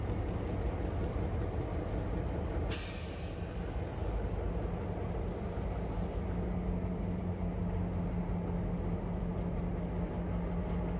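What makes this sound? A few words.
train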